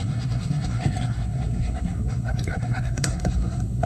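Felt-tip marker rubbing back and forth on paper as an area is coloured in, over a steady low hum, with a few faint ticks in the second half.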